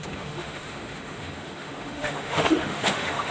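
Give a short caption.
Sea water lapping against a rocky shore with wind on the microphone.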